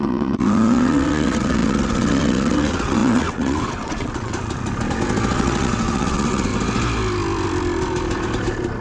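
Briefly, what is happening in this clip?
Honda CR250 two-stroke dirt bike engine being ridden hard, its revs climbing and dropping over and over as the throttle is worked.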